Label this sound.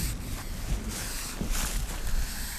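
snake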